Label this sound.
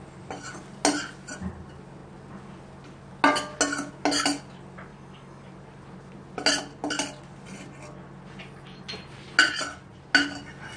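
spoon and pan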